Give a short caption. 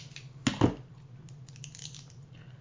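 Kitchen shears snipping and cracking king crab shell.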